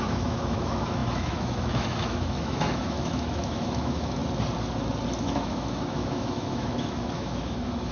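Manual pallet jack rolling a loaded pallet of plastic crates and boxes across a concrete floor: a steady rumble and rattle from the wheels and load with a few light clicks, easing off slightly as it moves away, over a steady background hum.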